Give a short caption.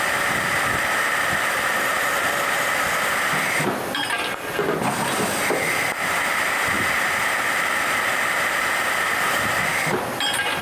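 Haven Model 922 tube end finisher running: a steady whine and hiss from the cutting heads removing metal from the tube ends.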